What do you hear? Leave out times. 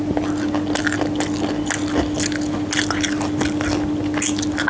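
Close-miked chewing and biting of crispy breaded fish sticks: irregular wet mouth clicks and light crunches over a steady low hum.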